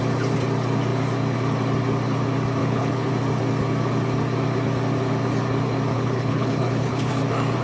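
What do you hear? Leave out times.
A steady mechanical hum in a small room, with a few faint clicks and rustles.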